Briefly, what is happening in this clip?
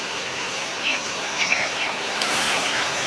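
Outdoor nature ambience.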